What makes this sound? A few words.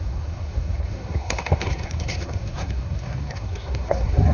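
dry twigs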